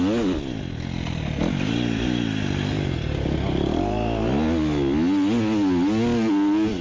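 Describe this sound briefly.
KTM motocross bike's engine revving up and down over and over as the rider works the throttle around the track.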